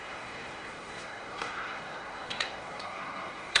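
A person tasting mango jam from a spoon: a few small mouth clicks and smacks, the sharpest and loudest near the end, over a steady low hiss.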